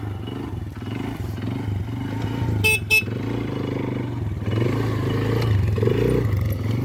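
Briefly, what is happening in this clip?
Small youth quad bike (ATV) engine running as it drives over gravel, its pitch rising and falling with the throttle.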